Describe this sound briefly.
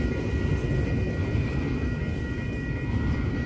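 Loaded double-stack container well cars rolling past at steady speed, a continuous low rumble of steel wheels on rail with a few sharp clanks. Over it, the grade-crossing warning bell rings steadily.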